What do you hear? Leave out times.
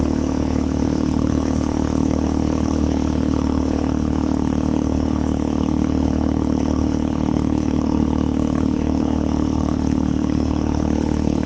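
Motorcycle engine running steadily while riding along a road, heard from the pillion seat.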